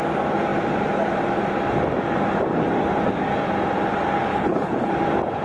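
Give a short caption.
Jet airliner engines running at low taxi power: a steady, even rumble with several held whining tones on top, unchanging throughout.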